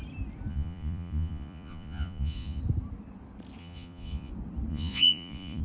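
A rainbow lorikeet gives one loud, short screech with a fast upward sweep about five seconds in, among faint scattered bird chirps over a low rumble.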